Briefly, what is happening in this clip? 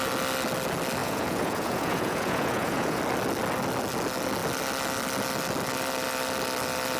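DLE-222 four-cylinder two-stroke gasoline engine running loud, turning a large propeller on a thrust stand.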